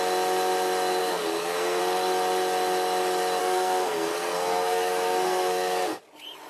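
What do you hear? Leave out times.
A motor-driven machine running with a steady hum whose pitch sags now and then.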